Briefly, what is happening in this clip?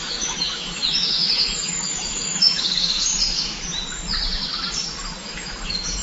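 Several songbirds singing at once, a faint, busy chorus of overlapping chirps and trills.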